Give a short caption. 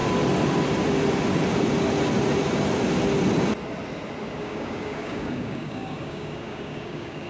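A large cable laying-up machine running, its rotating bobbin cage giving a loud, steady mechanical rumble with a few faint steady tones.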